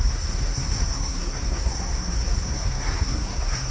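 Insects chirring outdoors: a steady, high-pitched drone with no break, over a low rumble.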